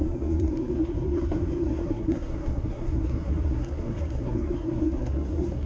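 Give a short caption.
Bicycle riding on a paved path: a steady rumble of wind on the microphone and tyres rolling, with a steady hum running under it.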